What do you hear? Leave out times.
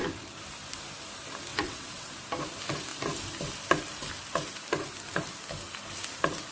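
Chopped onion and sliced garlic sizzling in hot oil in a frying pan, with a wooden spatula scraping and tapping against the pan again and again as it stirs them.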